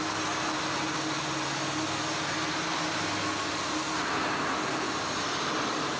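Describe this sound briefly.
Electric arc welding on heavy steel: a steady hiss of the arc over a constant machine hum.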